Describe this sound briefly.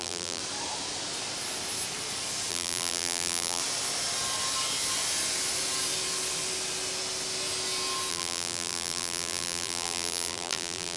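Bacci Master-Win 5-axis CNC machining centre cutting solid wood: a steady, loud rushing noise of spindle and cutter.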